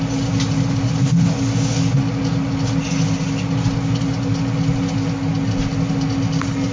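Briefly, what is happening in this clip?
A steady low hum.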